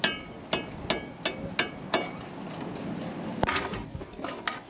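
Hammer tapping a boom gooseneck fitting into place on a sailboat mast: about half a dozen quick metallic strikes, roughly three a second, each with a short ring. Then a single sharper knock comes about three and a half seconds in, followed by a couple of lighter taps.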